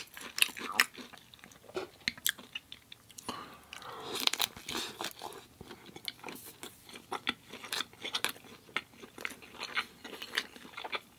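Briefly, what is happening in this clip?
Close-miked chewing and crunching of food, with many sharp, irregular crunches throughout.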